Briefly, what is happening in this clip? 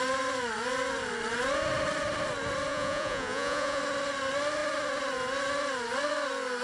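FPV drone's electric motors and propellers.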